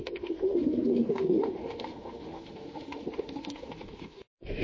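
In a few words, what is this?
underwater sound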